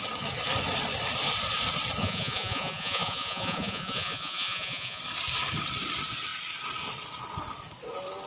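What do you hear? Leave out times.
Coconut worms frying in hot oil in a pan over an open wood fire, a loud steady sizzle with flames flaring off the pan.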